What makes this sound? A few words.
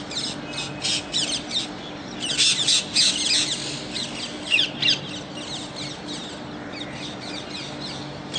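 parrot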